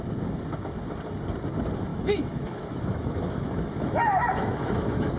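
Steady rumble and patter of a wheeled dog-sled training cart rolling along a road behind a running team of 16 Alaskan huskies. Two brief high dog yips cut through, one about halfway and one about three-quarters through.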